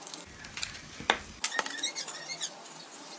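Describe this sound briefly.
Scissors snipping thin wooden popsicle sticks, with scattered sharp clicks and taps as the small wooden pieces are handled on a tabletop.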